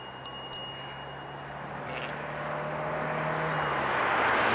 Punat, Skilift, Sheep
Ski lift with soundscape